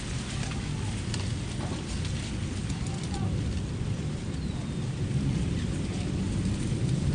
San Vicente, Antioquia, Colombia - The wind that shakes the Guaduas
Field record made in rural areas close to San Vicente, Antioquia, Colombia.
Guadua's trees been shaked by the wind.
Inner microphones Zoom H2n placed 1m over the ground.
XY mode.